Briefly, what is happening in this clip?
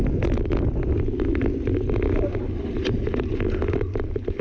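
Mountain bike ridden fast down a dirt singletrack: steady wind rush on the camera microphone and tyre rumble, broken by frequent short clicks and rattles from the bike over the bumps.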